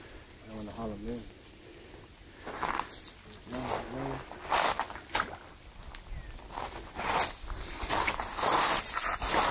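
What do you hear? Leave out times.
Low-level outdoor sound with a few brief, muffled voices and scattered clicks and knocks.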